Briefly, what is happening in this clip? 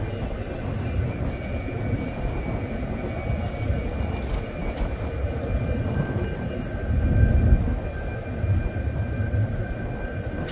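Steady mechanical drone of a ship's engines and machinery.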